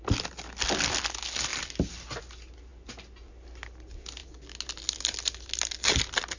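Foil trading-card pack wrapper crinkling as it is handled and torn open by hand, with a few sharp clicks among the rustling.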